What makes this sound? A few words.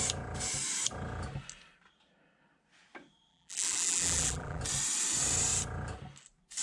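airbrush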